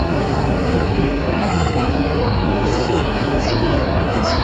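Steady rush of wind on the microphone, with a few short, high bird calls in the second half.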